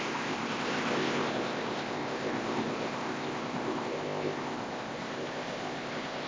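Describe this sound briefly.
Flooded, muddy creek rushing steadily past: a constant broad rush of fast, high water.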